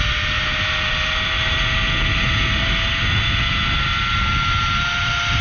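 Zipline trolley pulleys running along the cable with a whine that rises slowly in pitch as the rider speeds up, under heavy wind rush on the microphone.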